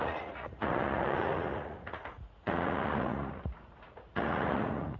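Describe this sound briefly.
Gunfire and blasts on an early sound-film track.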